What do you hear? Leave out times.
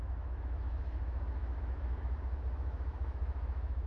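Diesel locomotive engines running in a rail yard, a steady low rumble.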